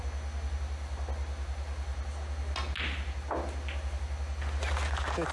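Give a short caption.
Snooker balls.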